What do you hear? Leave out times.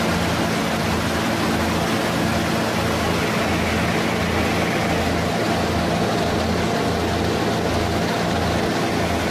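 Peanut shelling machine running steadily: a constant machine hum under a dense rushing of peanuts passing through the sheller.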